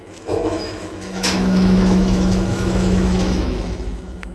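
Otis lift's automatic sliding doors closing: a motor starts with a jolt, gives a sharp click, then runs with a steady hum for about two seconds before fading, with a short click near the end.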